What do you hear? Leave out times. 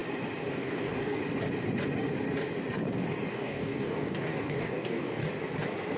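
Blue Indian Railways passenger coaches rolling past on the track: a steady rolling rumble with wheels clicking over the rail joints.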